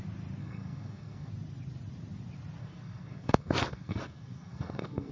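A freshly landed fish hitting the grass bank and flapping: a few sharp slaps about three and a half seconds in and a few more just after five, over a steady low rumble.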